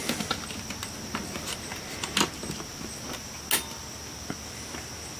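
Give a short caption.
Scattered sharp clicks and taps from a small screwdriver and fingers working the levers and switch of an opened General Electric mini cassette recorder's tape mechanism.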